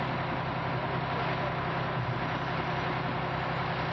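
Steady electrical arcing from a crane truck whose boom is in contact with a high-voltage line: the current runs to ground through the outrigger pad, which smokes and burns into the earth.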